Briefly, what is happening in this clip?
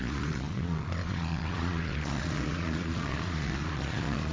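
Motocross dirt bike engines running, the engine note slowly rising and falling over heavy, steady low-pitched noise.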